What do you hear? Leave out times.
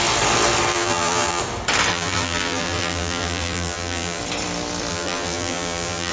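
Pneumatic chipping tool rattling rapidly against a weld bead on steel plate, knocking off slag.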